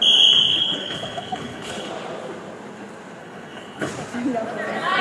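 A referee's whistle gives one steady, high-pitched blast about half a second in, the signal for the serve in a volleyball match. About four seconds in there is a sharp knock, and crowd voices rise near the end.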